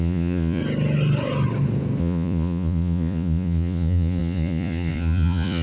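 A line of large touring motorcycles riding past slowly one after another, their engines rumbling steadily at low revs.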